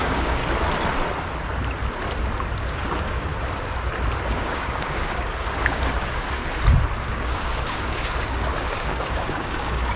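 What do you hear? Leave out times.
Stream current flowing steadily around a wading angler, a continuous rush of moving water.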